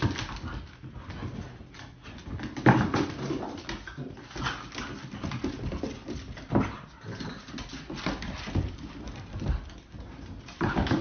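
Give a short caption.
Two dogs play-fighting, a boxer–Labrador mix puppy and a cairn terrier–schnauzer mix.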